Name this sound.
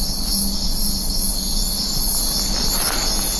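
insects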